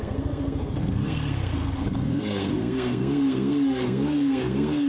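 Motorcycle engine idling with even pulses, then from about a second in revved up and down over and over, its pitch rising and falling about twice a second.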